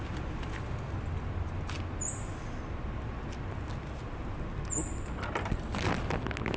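Handling noise: a burst of sharp clicks and knocks near the end as a clip-on microphone's cable and a selfie stick are fiddled with. Underneath is a steady low outdoor hum, with a short high chirp about every three seconds.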